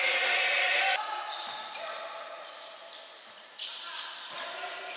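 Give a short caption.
Basketball being dribbled and bouncing on a wooden court during play, with players' voices calling out, echoing in a large gym hall.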